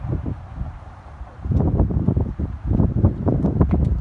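Wind buffeting the phone's microphone in irregular gusts, a low rumbling noise that grows stronger about halfway through.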